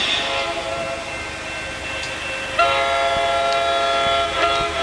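A multi-tone train horn sounds loudly for about two seconds, breaks off briefly and sounds again near the end, over the quieter running noise of a train.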